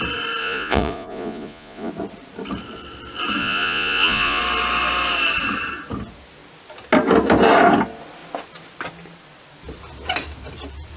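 Brushless sewing-machine servo motor switched on with its lever switch, running smoothly and quietly with a steady high whine for about two and a half seconds, then winding down with a falling pitch. Sharp clicks come before it, and a loud burst of clattering knocks from handling parts follows a second or so later.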